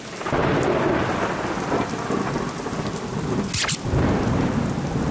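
Thunder rumbling over falling rain, starting abruptly about half a second in, with two short sharp cracks just before the four-second mark.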